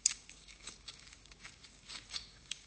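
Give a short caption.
Slime and a soft squishy toy being pulled apart and stretched by hand.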